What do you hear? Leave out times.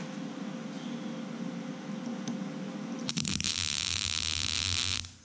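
A steady low fan hum runs throughout.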